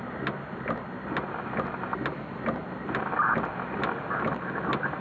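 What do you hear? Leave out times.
Heavy rain falling: a steady hiss with many irregular sharp drop ticks close to the microphone.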